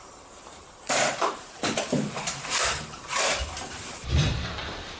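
A run of sharp plastic knocks and clacks, about six over two and a half seconds, as toy Nerf blasters are picked up and handled, with duller thuds near the end.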